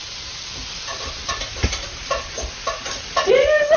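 Food sizzling in a frying pan on an electric stove, with a utensil knocking against the pan several times. About three seconds in, a woman starts singing a few high notes.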